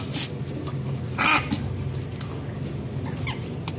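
Labrador puppy giving short, high whimpering cries while being bathed: a brief rising one at the start and a louder one about one and a half seconds in.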